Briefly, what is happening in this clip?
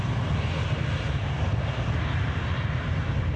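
Two rear-mounted General Electric CF34 turbofans of a Bombardier CRJ regional jet spooling up for the takeoff roll.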